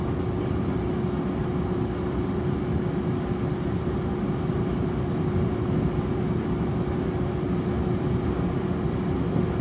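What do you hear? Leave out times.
Nankai electric commuter train running, heard from inside the car: steady running noise over a constant hum.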